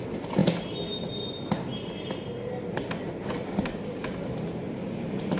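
Cardboard parcel being handled and its packing tape cut open with a small knife: scattered taps and scrapes on the box over a steady low background hum.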